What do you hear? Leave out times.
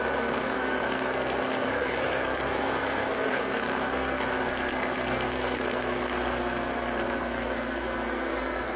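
A vehicle engine running steadily at cruising speed, holding a fairly even pitch under continuous road and wind noise.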